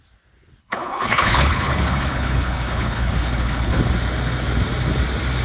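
1978 Mercedes-Benz 450 SLC's 4.5-litre V8 started warm: a brief crank about half a second in, then it catches at once and settles into a steady idle.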